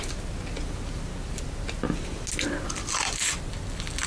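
Biting into crispy spicy fries: a few sharp crunches about two and a half to three and a half seconds in, with chewing.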